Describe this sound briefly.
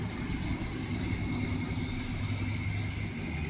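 Road vehicle engine running steadily, a low hum under a steady high hiss and a faint high whine.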